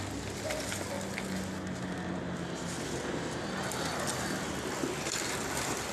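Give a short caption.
Small plastic caster wheels of a baby walker rolling over floor tiles: a continuous rough rolling noise with scattered clicks and knocks.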